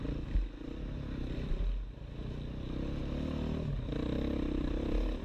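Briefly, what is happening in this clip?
Enduro dirt bike engine revving up and down under way.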